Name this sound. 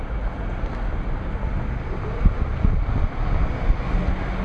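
wind noise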